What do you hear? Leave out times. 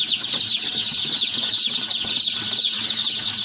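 A large crowd of Lohmann Brown day-old chicks peeping continuously, hundreds of high, short cheeps overlapping, each falling in pitch.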